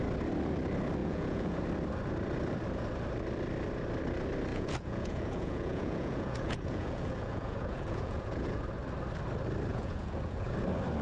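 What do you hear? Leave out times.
Enduro dirt bike engine running continuously under load.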